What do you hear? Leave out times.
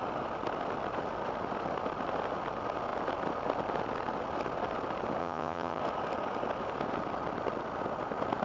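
Two-stroke microlight engine and propeller running steadily in flight, heard from the open cockpit mixed with wind rush, with a thin steady whine over the drone.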